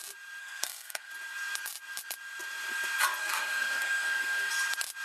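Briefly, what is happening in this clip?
MAG welding with a Stahlwerk 135 MIG IGBT welder: the arc crackles and spits in a fast run of sharp clicks as thin washing-machine sheet steel and a hand-fed filler rod are tacked together. A steady high tone runs underneath.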